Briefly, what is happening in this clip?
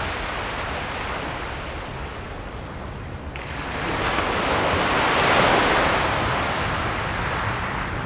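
Outdoor night ambience.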